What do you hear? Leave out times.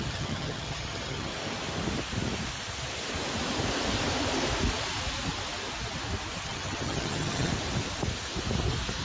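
Strong gale-force wind blowing across the microphone: a steady loud rush with rumbling gusts that swell and ease.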